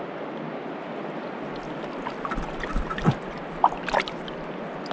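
Shallow river water running steadily over gravel and stones, with a brief flurry of splashing and knocking about halfway through.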